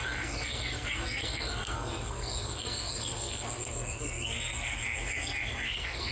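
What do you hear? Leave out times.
Outdoor ambience of birds chirping and trilling in rapid repeated notes, over a steady high-pitched buzz and a low constant hum.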